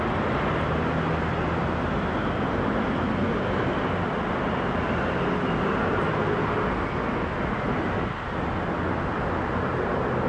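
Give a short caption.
Boeing 777-300ER's twin GE90-115B turbofan engines at climb power after takeoff.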